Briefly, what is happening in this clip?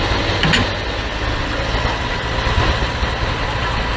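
Heavy diesel machinery engine running steadily with a high whine over its low rumble.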